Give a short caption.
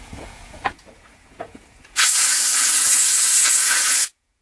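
Aerosol cleaner hissing in steady sprays onto a small-engine magneto's ignition points: a short spray.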